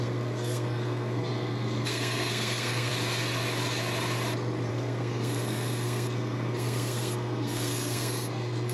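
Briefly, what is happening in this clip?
Airbrush spraying paint in hissing bursts of air as the trigger is pulled and released.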